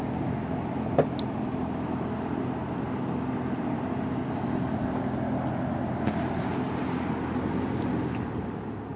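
Rebuilt Kenmore box fan running on low, a steady whoosh of air over the motor's hum, quiet and free of squeaks on its reworked bushings. There is a single sharp click about a second in. Near the end the fan is switched off and the sound dies away as the blades spin down.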